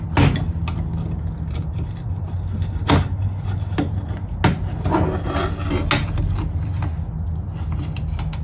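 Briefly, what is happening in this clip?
Steel adjustable wrenches clinking and scraping against a steel workbench and the rusted bolt hardware of an old brush axe as the bolt is being undone.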